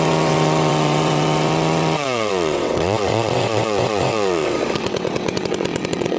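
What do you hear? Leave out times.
Holzfforma G660, a roughly 92 cc two-stroke clone of the Stihl 660, running loud at high revs as it cuts into a standing tree. Its engine pitch drops away and climbs back several times as the throttle and the load in the cut change.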